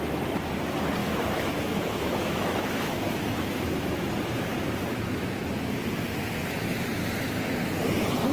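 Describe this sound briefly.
Steady rush of a waterfall and its stream pouring over rocks.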